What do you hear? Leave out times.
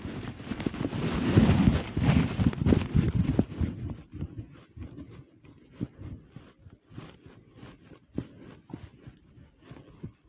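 Handling noise from a phone being moved and carried: rubbing, rustling and knocking on the microphone.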